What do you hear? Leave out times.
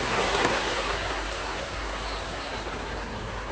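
Ocean surf washing onto a sandy beach.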